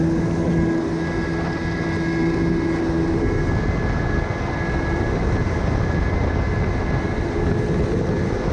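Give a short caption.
1987 Kawasaki X2 stand-up jet ski's two-stroke twin engine running steadily under way, its pitch holding with a few small shifts, mixed with the rush of water and wind on the microphone.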